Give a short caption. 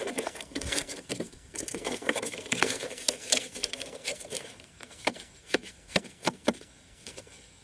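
Scissors cutting a clear plastic bottle, the plastic crackling and clicking as it is cut and handled.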